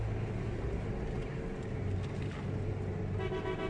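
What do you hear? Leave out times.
Toyota Land Cruiser's engine running under load on an off-road course, heard from inside the cabin, its pitch stepping up and down with the throttle.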